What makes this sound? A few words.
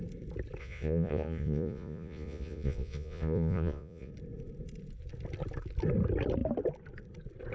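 underwater water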